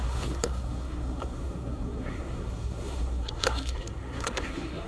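Shallow pond water sloshing and splashing in short bursts as a largemouth bass is let go at the bank by hand, over a low wind rumble on the microphone.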